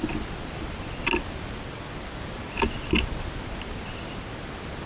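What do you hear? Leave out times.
Five sharp knocks close to the microphone, unevenly spaced.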